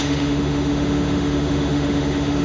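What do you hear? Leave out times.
Portable fire pump's small engine running steadily.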